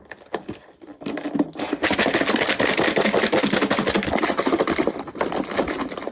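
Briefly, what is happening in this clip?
A salad shaken hard inside a lidded clear plastic takeout bowl.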